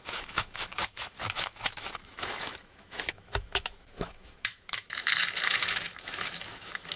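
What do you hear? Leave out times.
Foil pet-treat bags cut with scissors and crinkled, with many quick irregular clicks as small dry treat sticks are poured and rattle into a plastic container.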